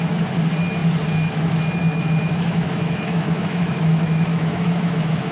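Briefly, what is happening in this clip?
Steady low hum with an even hiss over it as manchurian sauce bubbles in a wok on a gas stove, and a high-pitched beep sounding on and off.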